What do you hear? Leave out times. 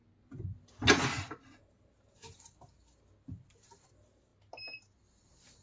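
A few scattered knocks and clunks of a wooden blank being handled and fitted on a wood lathe.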